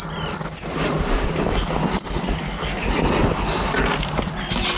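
Insects, crickets or grasshoppers, chirping in a high-pitched pulsing trill that fades out about halfway through, with a few faint clicks and knocks of handling, the sharpest about two seconds in.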